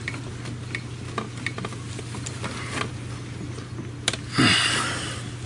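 Small clicks and handling noises of gloved hands fitting the choke cable onto an ATV carburetor, with a sharp click and then a short rustle about four and a half seconds in, over a steady low hum.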